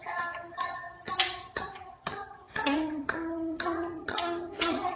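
Two small wooden toy balls knocked together by hand, a dozen or so sharp clacks at an uneven two to three a second, each with a brief ring. A steady hum-like tone runs underneath.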